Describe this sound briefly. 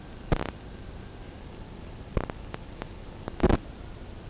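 Steady static hiss from an analog FPV video receiver's audio channel, broken by about five sharp crackles.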